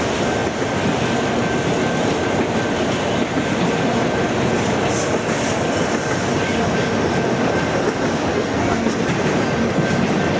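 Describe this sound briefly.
A freight train of autorack cars rolling past, the steady noise of steel wheels running on the rails.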